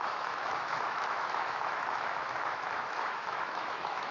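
Congregation applauding, a dense, steady clapping.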